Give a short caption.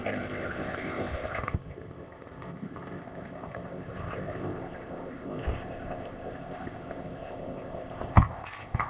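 Muffled underwater sound recorded through a camera's waterproof housing: a steady low rush of water with gurgling swells from a scuba diver's bubbles.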